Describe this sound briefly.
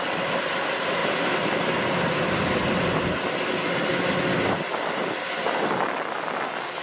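Kubota DC-105X rice combine harvester running steadily, its diesel engine and threshing machinery giving a constant mechanical noise with a faint hum. The low rumble cuts in and out abruptly a few times.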